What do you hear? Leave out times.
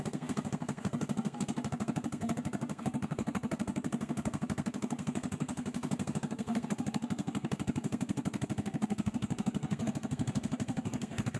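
Pro-Quip ZS Power 679cc stroke-up engine running at a steady speed, with rapid even firing pulses.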